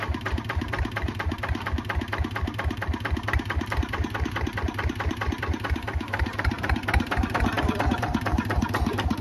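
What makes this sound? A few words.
diesel engine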